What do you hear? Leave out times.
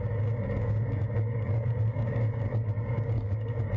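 Loud, steady low rumble of wind and road vibration picked up by a handlebar-mounted GoPro Hero 2 in its housing while a bicycle rides along a wet street. The sound stays even throughout with no change.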